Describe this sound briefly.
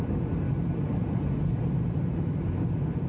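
Steady cabin noise of a Boeing 737 MAX 8 climbing out after takeoff: its CFM LEAP-1B engines and rushing airflow, heard from inside the cabin by the wing, with a thin steady hum running through it.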